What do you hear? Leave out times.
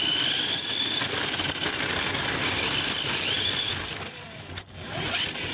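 Radio-controlled truck's motor and gears whining close up, the whine rising in pitch as the truck speeds up and falling as it slows, again and again, over the noise of its tyres rolling on pavement.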